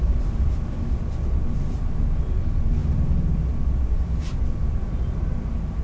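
Steady low rumble, with a faint thin steady tone above it and a single brief click about four and a half seconds in.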